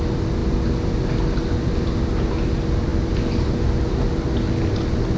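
Steady low rumble with a constant hum, the sound of an indoor fishing pool's water circulation pump running, with a single sharp click at the very end.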